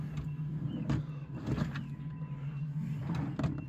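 A nightstand drawer being pulled open, sliding out with a few knocks and scrapes, over a steady low hum.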